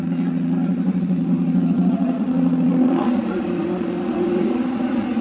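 An engine running steadily with a constant low hum, its pitch rising about three seconds in and then holding higher.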